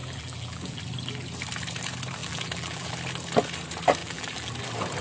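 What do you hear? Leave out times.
Water from an outdoor plastic tap trickling and splashing over feet and rubber flip-flops as they are rinsed, with a few light knocks.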